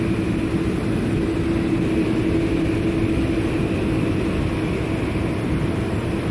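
Jet airliner engines running, heard at a distance as a steady rumble with a steady low hum.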